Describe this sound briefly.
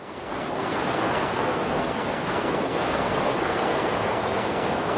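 Strong wind blowing over the microphone.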